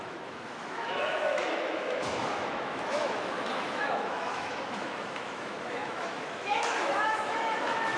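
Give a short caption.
Ice hockey game in an indoor rink: shouting voices of players and spectators, with sticks and puck striking the ice and boards in sharp knocks.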